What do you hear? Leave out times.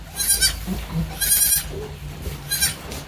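Newborn goat kids bleating.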